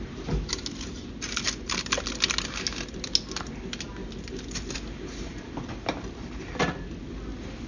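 Aluminium foil sling crinkling and crackling as a meatloaf is lifted out of an air fryer basket, densest about one and a half to three and a half seconds in, followed by a few light knocks as it is set down on a wooden cutting board.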